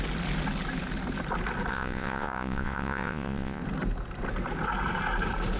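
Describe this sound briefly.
Mountain bike ridden at speed over wet, muddy dirt singletrack: a steady rush of tyres and wind on the microphone, with frequent clicks and rattles from the bike over bumps.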